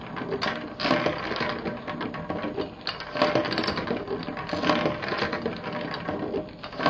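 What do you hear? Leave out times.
Steel and plastic balls rolling and clattering through a looped plastic toy marble run: a steady rattle with frequent sharp clicks as they strike the track and each other.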